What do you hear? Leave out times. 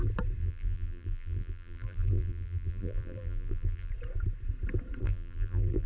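Muffled underwater sound heard through a camera in a waterproof housing.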